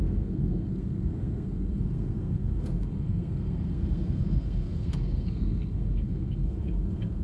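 Steady low rumble of a car driving in town traffic. About five seconds in, a fast, regular ticking starts, about four ticks a second.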